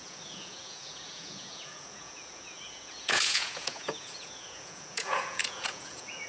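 Air rifle handled between shots: one loud, sharp clack a little past halfway, then three lighter clicks about two seconds later. Crickets chirp steadily underneath.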